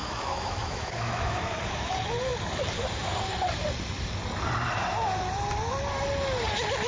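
Whine of the small Hobbywing 2030 brushless motor in a 12-inch RC micro hydroplane running on the water, its pitch rising and falling with the throttle through the laps.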